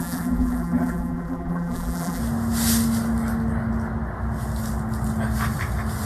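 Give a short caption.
A motor running with a steady hum.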